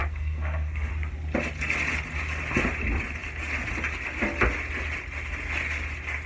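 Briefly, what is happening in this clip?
Packing materials being handled during unboxing: plastic and foam rustling with scattered knocks and taps.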